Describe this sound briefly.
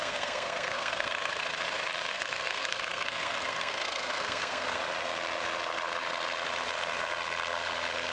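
Helicopter flying low overhead, its rotor and engine running steadily with no let-up.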